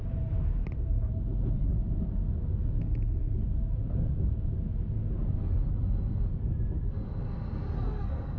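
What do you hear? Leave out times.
Metre-gauge electric train of the Centovalli Railway running steadily, heard from inside the carriage: a continuous low rumble of wheels on the track.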